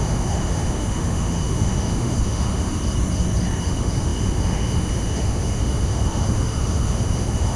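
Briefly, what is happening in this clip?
Crickets and other night insects chirping steadily, one high, evenly pulsing trill over several held tones, above a low rumble. A few sharp ticks stand out now and then.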